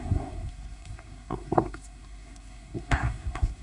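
A person swallowing sips of water close to the microphone, with scattered wet mouth and lip clicks.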